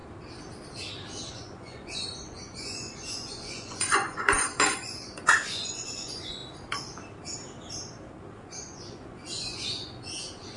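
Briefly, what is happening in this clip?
Small birds chirping over and over in the background.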